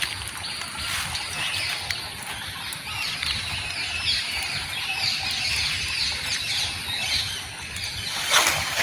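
Birds calling: a quick, repeated run of short, high, downward-sliding notes. Near the end the nylon cast net and grass rustle loudly as fish are picked out of the net.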